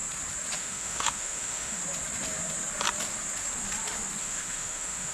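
Steady high-pitched drone of jungle cicadas, with a couple of faint clicks about a second and three seconds in.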